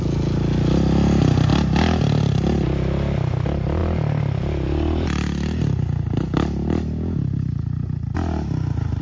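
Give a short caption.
Sport ATV engine revving hard and easing off under the throttle during wheelie runs.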